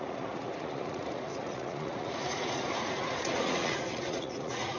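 Steady road and wind noise inside a car driving at highway speed, swelling a little about halfway through, with a faint click or two.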